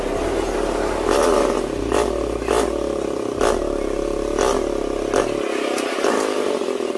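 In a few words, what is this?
motorcycle engine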